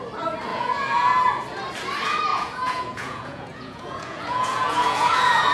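Football spectators shouting and cheering, several voices calling out at once. The shouting eases off about halfway through and swells again near the end.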